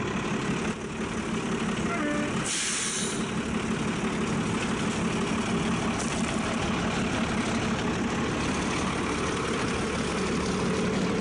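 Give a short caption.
12-valve Cummins turbo diesel inline-six of a yard tug idling steadily.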